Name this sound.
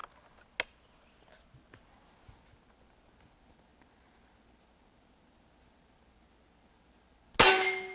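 steel gong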